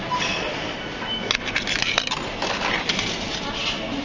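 A one-euro coin fed into a beer vending machine's coin slot, clattering through the coin mechanism in a few sharp clicks about one and a half seconds in, over steady background noise.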